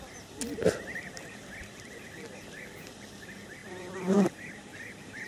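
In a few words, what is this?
wildlife chirps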